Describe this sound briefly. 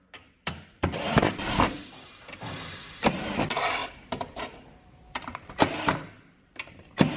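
Cordless drill driving screws into black aluminium screen-frame profiles in short runs.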